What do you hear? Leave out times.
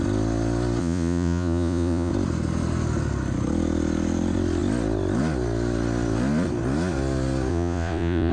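Onboard sound of a Honda dirt bike's engine under way, its pitch climbing and falling again and again as the throttle is opened and closed.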